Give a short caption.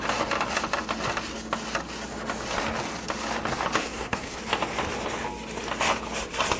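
A rag with baby oil rubbing and wiping over the plastic body of a 1983 G.I. Joe Skystriker toy jet, with a few small clicks and knocks as the toy is handled.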